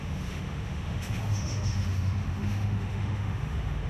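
Steady low hum of a running motor, with a short run of faint high chirps about one and a half seconds in.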